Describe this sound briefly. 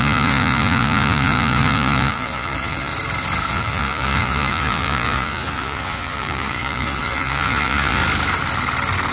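LEGO vacuum engine running on suction from a household vacuum cleaner.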